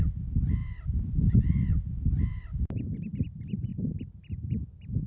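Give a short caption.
Wind buffeting the microphone, with bird calls over it.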